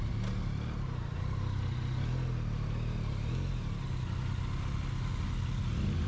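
Motorcycle engine running at a steady speed on the road, with wind rushing over a helmet-mounted camera.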